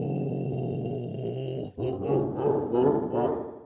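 A man's long, steady low groan held for about two seconds, then breaking into shorter wavering vocal sounds that fade out near the end.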